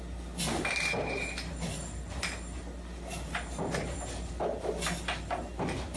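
Scattered knocks, clatter and clinks over a steady low hum, with a brief steady high tone about half a second in.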